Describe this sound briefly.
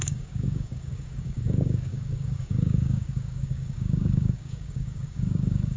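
Bengal mother cat purring close to the microphone.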